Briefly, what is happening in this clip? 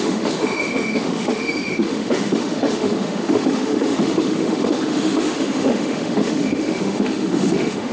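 Passenger train running on the rails, heard from an open coach doorway: a steady rumble with rapid wheel clicks, broken by repeated short, high squeals from the wheels as the train rounds a curve.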